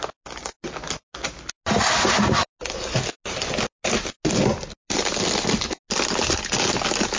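Plastic snack wrappers crinkling and rustling as wrapped packs are handled and set into plastic storage baskets. The sound comes in short noisy bursts, cut apart every half second or so by abrupt dead silences.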